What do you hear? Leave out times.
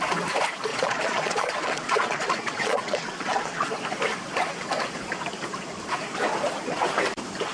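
Shallow forest stream trickling and splashing.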